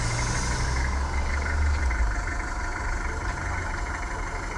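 Mitsubishi Pajero's engine idling steadily.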